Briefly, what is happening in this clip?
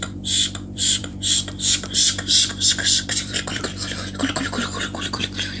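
A person's whispered, hissing mouth sounds.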